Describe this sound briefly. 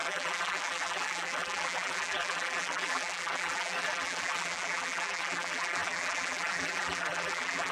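Large arena crowd applauding and cheering.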